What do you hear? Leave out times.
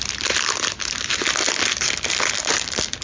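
Clear plastic packaging crinkling as strips of foil-backed diamond-painting drill packets are handled and pulled out of their sleeve: a steady run of crackles and quick clicks.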